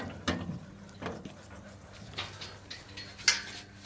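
Metal rear gate of a livestock trailer slamming shut with one loud clang right at the start, followed by a few lighter metallic knocks and rattles of the gate and its latch.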